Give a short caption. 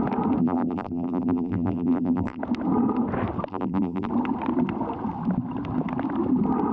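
Underwater reef ambience picked up through a camera's waterproof housing.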